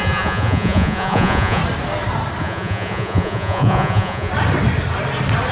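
Dull thuds of gymnasts' feet and landings on padded tumble tracks and mats, with one sharp bang about one and a half seconds in, under children's chatter in a large, echoing gym hall.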